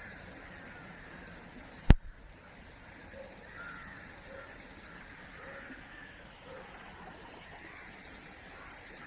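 Riverside outdoor ambience: birds chirping and calling over a steady background hiss, with a thin high steady tone coming in about five and a half seconds in. One sharp click about one and a half seconds in.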